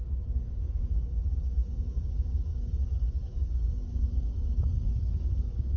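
Low, uneven rumble of a distant diesel freight locomotive approaching slowly, with a faint hum that swells and fades.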